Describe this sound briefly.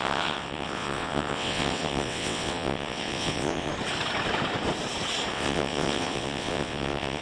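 British Rail Class 33 diesel locomotive's Sulzer eight-cylinder engine running under power, heard from a carriage window over the continuous rush of the train's wheels on the rails.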